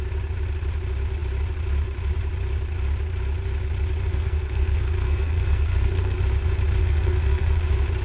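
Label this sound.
motorcycle engine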